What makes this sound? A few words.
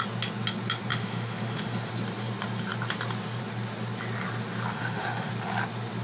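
parrot chick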